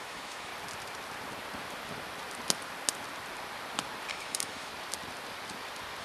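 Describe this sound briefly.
Small campfire of twigs and dry sage crackling, with scattered sharp pops over a steady soft hiss.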